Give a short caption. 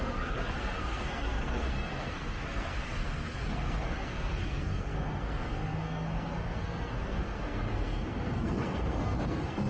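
Hong Kong double-decker tram running through city streets, heard on board: a steady rumble of its motors and wheels on the rails, mixed with surrounding road traffic.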